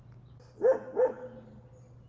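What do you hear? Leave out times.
A dog barking.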